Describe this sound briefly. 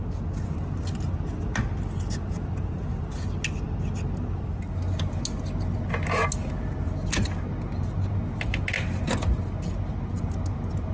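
Scattered light metallic clinks and taps of hand tools and metal parts being handled, over a steady low hum.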